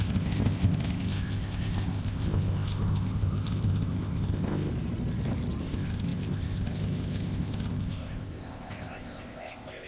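Loud, steady low rumble of motorcycle engines running, with voices underneath; it eases off near the end.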